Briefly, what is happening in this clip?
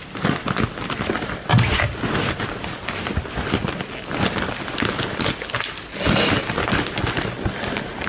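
Wood-shaving bedding being spread and pressed by hand in a plastic cage tray: a continuous, irregular dry rustling and crunching of the shavings, with a few louder sweeps.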